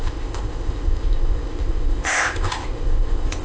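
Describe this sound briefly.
Aerosol contact cleaner sprayed in short hisses through its thin extension straw.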